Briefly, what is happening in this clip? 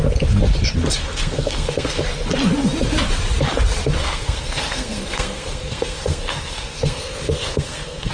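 Footsteps on a gravelly dirt floor: irregular light steps all the way through, over a faint steady high hiss.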